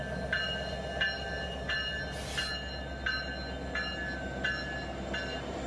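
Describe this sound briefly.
Norfolk Southern freight locomotive's multi-note air horn blowing the tail of the grade-crossing signal.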